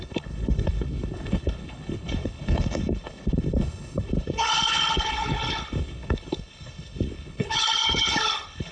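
Week-old Boer goat kids bleating twice, the first call a little over a second long, the second about a second, amid scattered clicks and knocks of small hooves on leather recliners and a wooden console.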